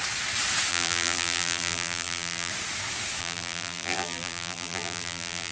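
Cod fillets searing in hot oil in a steel frying pan, a loud steady sizzle that eases slightly, with two brief knocks about three and a half and four and a half seconds in.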